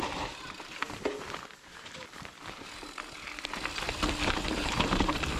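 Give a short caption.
Mountain bike riding down a rough dirt trail: tyres rattling and clattering over the ground with wind rumbling on the microphone, and a steady buzz from the rear freehub while coasting.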